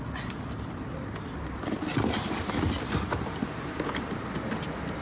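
A sudden hollow knock about two seconds in, followed by scattered lighter knocks and scuffs: a kitten moving about on a cardboard box.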